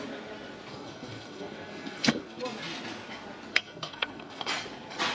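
A metal cheese knife clicking and scraping against a slate serving board and a china plate as a slice of soft cheese is cut and lifted onto the plate, with two sharp clinks standing out in the middle. Behind it runs a steady hum with distant voices.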